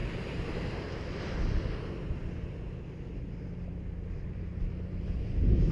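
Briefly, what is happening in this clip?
Ocean surf breaking and washing up the beach, with wind buffeting the microphone.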